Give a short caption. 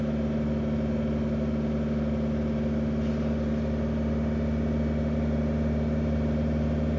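Chevrolet Captiva diesel engine running steadily.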